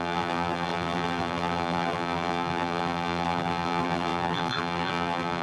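Steady low background hum, with a few light clicks about four and a half seconds in as metal pen-kit parts are handled and seated in a pen press.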